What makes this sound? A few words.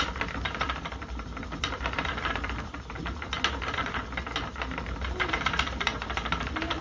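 spinning wheel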